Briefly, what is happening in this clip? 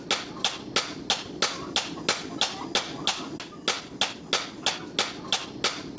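Angle grinder with a cloth buffing wheel running steadily against the steel axe head, polishing it, with a single held whine.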